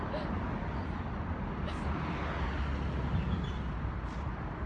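Wind buffeting a handheld phone's microphone outdoors: a steady low rumble with a hiss over it, and a couple of faint clicks.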